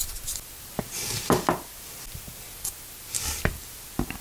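Light clicks and taps of a 4 mm nut driver and small metal and plastic parts as the spur gear is taken off an Axial SCX24 micro crawler's transmission. The sharpest are two clicks close together about one and a half seconds in.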